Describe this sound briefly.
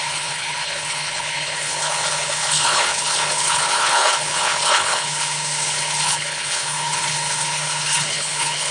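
Small metal lathe switched on, turning an aluminium casting while the tool takes a facing cut, with a steady motor hum under the hiss of chips being cut.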